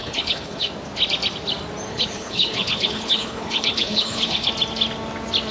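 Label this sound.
bird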